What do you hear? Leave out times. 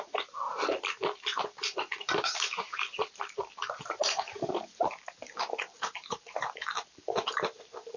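Close-miked eating of saucy jjajang ramen.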